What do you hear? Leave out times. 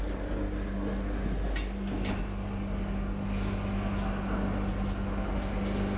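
DEVE hydraulic elevator running.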